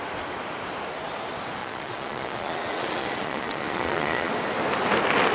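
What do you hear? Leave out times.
Air rushing over the microphone during flight under a tandem paraglider.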